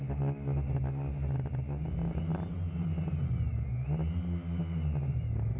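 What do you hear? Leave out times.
Electric motors and propellers of a 450-size quadcopter, heard from a camera on its frame.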